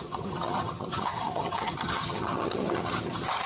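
Irregular plastic clicks and taps as a DJI Mini 2 drone is handled and its folding arms are swung open, over a faint steady low hum.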